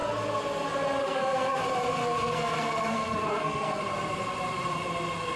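New BART Fleet of the Future train pulling into the station and slowing. Its propulsion motors whine in several tones that slowly fall in pitch as it brakes, with a steadier higher tone above them over the rumble of the cars.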